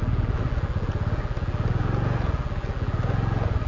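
Honda scooter's single-cylinder engine running at low riding speed, a steady fast-pulsing note that swells slightly about halfway through.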